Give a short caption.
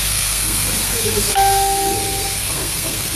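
Flour-coated fish frying in hot oil in a pan on a gas burner, a steady sizzle.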